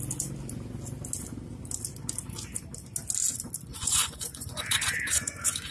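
Steel roller cam chain of a Honda Supra X engine clicking and rattling softly in scattered small clicks as it is handled and threaded over its sprockets.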